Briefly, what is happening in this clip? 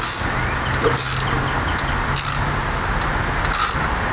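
A screw hose clamp on a rubber coolant hose being tightened with a hand driver.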